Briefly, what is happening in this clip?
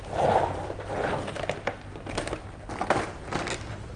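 Thin clear plastic blister tray of potted plants being closed and handled, the plastic crinkling, with several sharp clicks.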